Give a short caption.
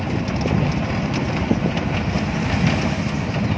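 Vehicle engine and road noise heard from the driver's seat while driving.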